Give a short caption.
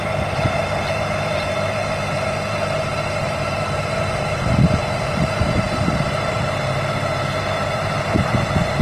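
Aquarium diaphragm air pump running with a steady hum, pushing air through a hose into an inflatable paddling pool.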